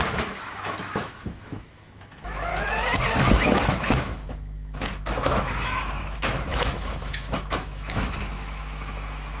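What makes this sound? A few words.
RC truck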